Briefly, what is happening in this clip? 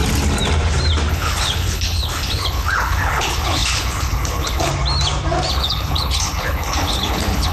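Young chickens peeping: many short, high peeps scattered throughout, over a low steady hum.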